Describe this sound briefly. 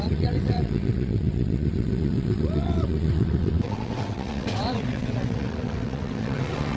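Passenger train coach running on the tracks: a loud, steady rumble and rattle of wheels and carriage, with a few faint voices on top.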